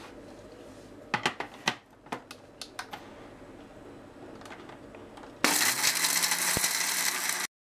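Steel mixer-grinder jar clinking and clicking as it is set onto the base and its lid pressed on. About six seconds in, the mixer-grinder motor starts, its pitch rising as it spins up, and grinds a dry load of whole spices, cashews and onion for about two seconds before it cuts off suddenly.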